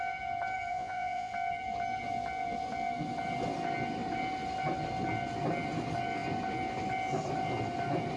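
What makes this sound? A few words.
train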